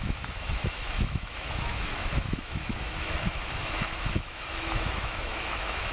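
Large marsh fire burning: a steady rushing noise with frequent short low pops and crackles. Wind is rumbling on the microphone.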